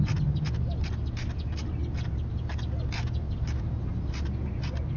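Scattered sharp clicks, a few a second, as the 2009 Honda Odyssey's V6 crankshaft is turned over by hand with a socket wrench on the crank bolt. The engine is being rotated after the new timing belt's tensioner has been released, to check that the timing marks stay aligned.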